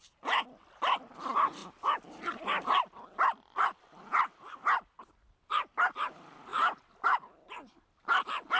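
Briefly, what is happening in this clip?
Yorkshire terrier barking frantically at a crayfish.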